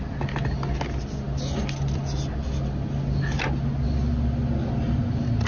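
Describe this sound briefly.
A folded paper quick-start booklet and a cardboard box insert being handled and unfolded.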